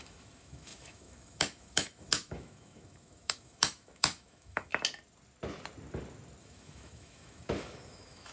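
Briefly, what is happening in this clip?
Hammer strikes and metal-on-metal clinks from work on a sterndrive drive shaft's U-joints.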